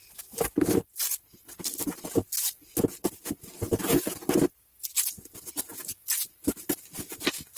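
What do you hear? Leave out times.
Cardboard box being handled and taped by hand: irregular taps, knocks and scrapes of cardboard.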